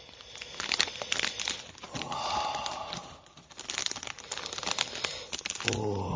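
Clear plastic film wrapper on a packaged microwave cheeseburger crinkling and tearing as it is peeled back from the plastic tray, in a run of irregular crackles. A brief vocal sound comes near the end.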